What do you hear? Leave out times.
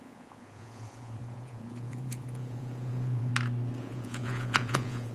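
Small sharp clicks of metal forceps prying an old button-cell battery out of a quartz watch movement and setting it down on a cutting mat, over a steady low hum.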